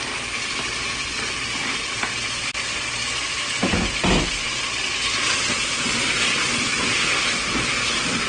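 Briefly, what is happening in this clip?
Chicken curry sizzling steadily in a pot on the stove while chopped coriander is added and stirred in with a wooden spoon, with a few knocks of the spoon against the pot.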